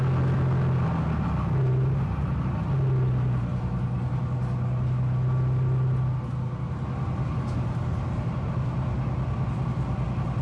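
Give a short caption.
Double-decker bus engine heard inside the upper-deck cabin.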